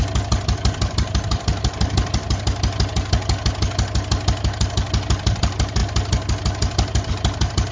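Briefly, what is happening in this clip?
EVR 6 single-cylinder petrol stationary engine running steadily, firing in an even exhaust beat.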